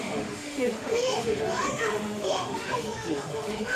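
Children's voices chattering and calling out over other people talking, with several high, rising calls.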